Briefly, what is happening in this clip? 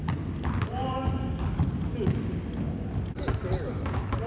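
Basketballs bouncing on a hardwood gym floor in irregular knocks, with voices in the hall around them.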